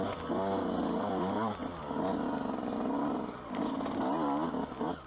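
Yamaha YZ125 single-cylinder two-stroke dirt bike engine under hard riding, its pitch rising and falling again and again as the throttle is worked on and off over rough trail.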